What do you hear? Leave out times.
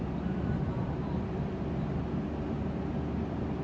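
Steady in-cabin driving noise of a petrol car moving slowly on a rain-soaked street: engine and tyres on wet tarmac, with rain on the car.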